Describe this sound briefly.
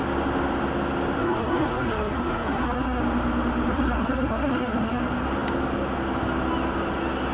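Case backhoe's engine running steadily, its pitch shifting up and down a few times as the hydraulic arm works.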